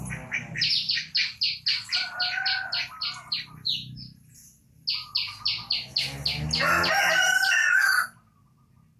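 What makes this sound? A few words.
rooster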